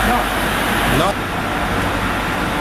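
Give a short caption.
VPM 900 vibratory sieve running, a steady loud mechanical drone with a low hum underneath.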